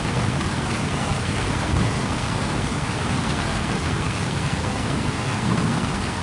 Waterways, fountain, Construction sound, Traffic sound
Zoom H2n MS+XY